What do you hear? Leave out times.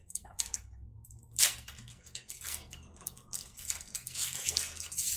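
A foil trading-card pack being torn open and its wrapper crinkled as the cards are slid out.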